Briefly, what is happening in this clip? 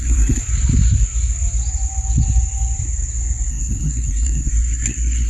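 Steady high-pitched drone of insects from the pond-side vegetation, over a low uneven rumble on the microphone.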